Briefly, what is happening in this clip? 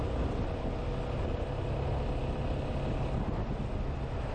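On-board riding noise from a Yamaha FZS25 motorcycle: wind rush and road noise with its 249 cc single-cylinder engine running underneath.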